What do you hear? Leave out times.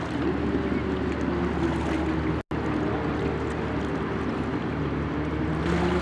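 Steady engine drone of boats on the river.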